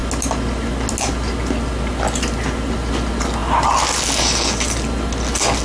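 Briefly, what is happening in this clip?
Close-up chewing and crunching of fried chicken drumsticks: a steady stream of small crisp clicks and mouth smacks.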